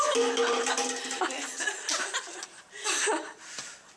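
Women laughing and chuckling, with a few sharp knocks in the first couple of seconds.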